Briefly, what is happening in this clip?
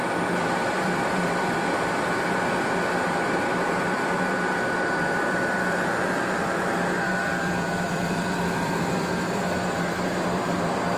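1966 Cleaver Brooks oil-fired boilers running: a loud, steady machine roar from the burners and their motors.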